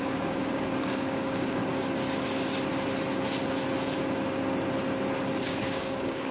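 Steady electric hum from the cooktop under a pan of cooking uttapam, with a faint sizzling hiss and a few soft scrapes of a plastic spatula sliding under the uttapam in the ceramic-coated pan midway through.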